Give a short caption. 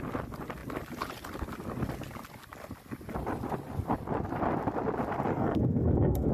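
Wind rushing over the microphone as a mountain bike rides a rough gravel road, mixed with the rumble of its tyres on loose stones.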